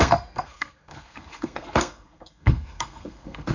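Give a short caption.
Acrylic cutting plates being run through a hand-cranked Stampin' Cut & Emboss die-cutting machine and lifted out. Irregular plastic clicks and clacks.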